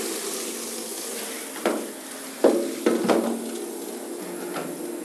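Water running from a hand-held shower head into a shower tray, a steady splashing hiss, with a few sharp knocks about halfway through as the metal shower head is handled and laid in the tray.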